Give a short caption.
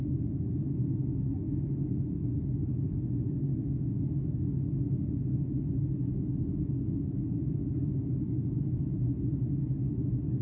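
Steady cabin noise inside a Boeing 757-300 airliner in flight: a deep, even rumble of engines and airflow with no change in level.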